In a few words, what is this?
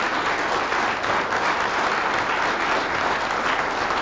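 audience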